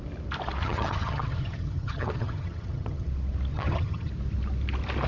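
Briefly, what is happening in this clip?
Small waves lapping and washing against a rocky, oyster-covered shoreline, in about four separate surges, over a steady low wind rumble on the microphone.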